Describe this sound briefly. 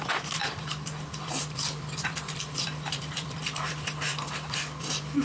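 Chopsticks and spoons clinking against bowls and plates at a meal table.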